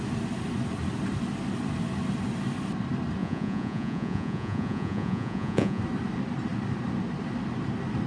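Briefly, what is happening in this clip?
Egg tofu and minced pork braising in a pan over a gas burner: a steady low rumble of flame and simmering sauce.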